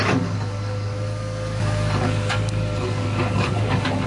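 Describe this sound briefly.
JCB 3DX backhoe loader's diesel engine running steadily, heard from inside the cab while the backhoe levers are worked.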